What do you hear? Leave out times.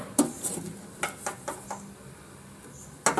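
Hand tools clinking and knocking on a hard countertop as wire crimpers are handled and squeezed to crimp butt-splice connectors onto a work light's wires.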